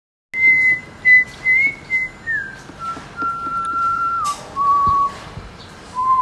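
A person whistling a slow tune that starts about half a second in after silence: clear single notes, mostly stepping down in pitch with small slides between them and one long held note in the middle.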